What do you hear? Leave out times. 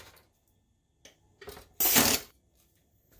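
DeWalt cordless drill/driver running in two short spins.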